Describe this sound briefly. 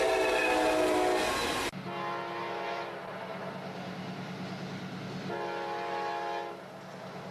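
Diesel locomotive air horns sounding a series of blasts, some long and some short, over the steady rumble of the locomotive's diesel engine.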